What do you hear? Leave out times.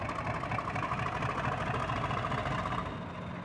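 Class 50 diesel locomotive's English Electric 16-cylinder engine powering up as it pulls away with its train, with a rising whine.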